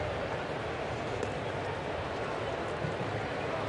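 Steady murmur of a ballpark crowd, with a single sharp pop about one and a half seconds in as a 93 mph sinker lands in the catcher's mitt for a ball.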